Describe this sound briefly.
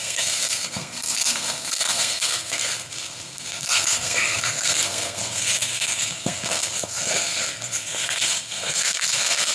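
Bubble wrap crinkling and crackling as it is handled and pulled off a boxed power tool, in irregular sharp crackles throughout.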